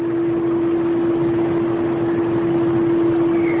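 A steady, unwavering single tone held over a loud even hiss, with no change in pitch until speech cuts in at the very end.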